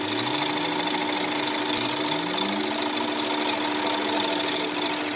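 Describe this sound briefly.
Metal lathe running, turning a heavy steel truck wheel hub ring with a cutting tool: a steady machine hum with cutting noise.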